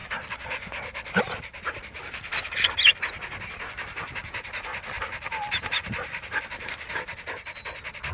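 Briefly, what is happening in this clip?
Mixed-breed dog panting fast and steadily with its head pushed into an armadillo burrow, with a few brief rustles and knocks of twigs and dirt.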